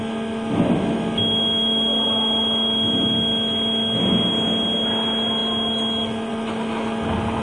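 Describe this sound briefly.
Hot wire foam cutting machine running mid-cut.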